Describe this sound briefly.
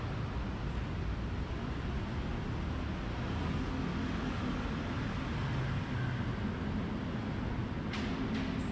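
Steady urban traffic ambience, a continuous low rumble of road noise.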